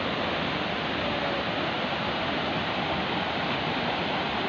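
Waterfall rushing, heard close: a loud, steady, unbroken hiss of falling water.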